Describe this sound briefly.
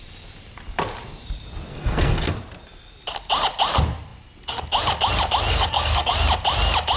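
Handheld cordless drill working into a truck's cab roof.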